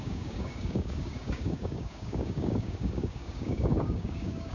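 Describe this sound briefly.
Wind buffeting the microphone in uneven gusts, a low rumble that swells and eases.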